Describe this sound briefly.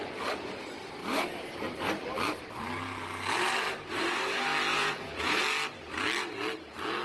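Monster truck engines, supercharged methanol V8s, revving hard, the pitch repeatedly rising and falling as the trucks accelerate and jump.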